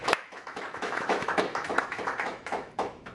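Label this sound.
applause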